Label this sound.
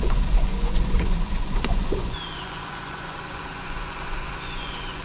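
ambient noise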